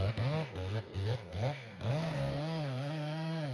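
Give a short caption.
Two-stroke Stihl MS 462 chainsaw cutting into the trunk of a Douglas fir at full throttle, its pitch sagging and recovering as the chain bites.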